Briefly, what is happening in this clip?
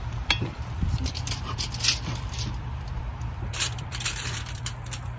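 Scattered metal clicks and light rattling from a rotisserie spit and its fork prongs being handled as raw chickens are slid onto it, with a couple of short, louder rustles.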